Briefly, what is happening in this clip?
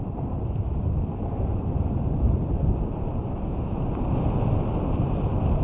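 Wind rushing over the microphone, mixed with a snowboard sliding and scraping over groomed snow.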